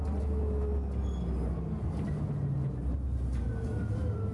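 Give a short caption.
Ride inside a moving city bus: engine and road noise make a loud, steady low rumble.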